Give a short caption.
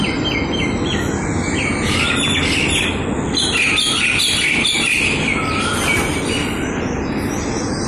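Common mynah calling.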